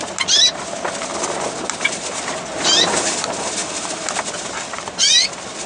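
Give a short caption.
Cockatiels calling.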